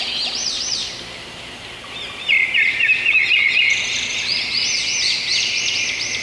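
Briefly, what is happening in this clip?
Small songbird singing.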